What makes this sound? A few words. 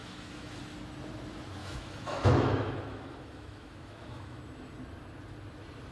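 elevator door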